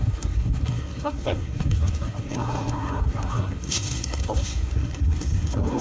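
Hens clucking in short runs while they peck at food on the ground, over a steady low rumble.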